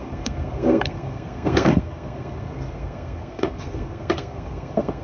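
A finger poking and pressing into a lump of thick slime, making a few scattered squelches and sticky pops, the loudest about one and a half seconds in.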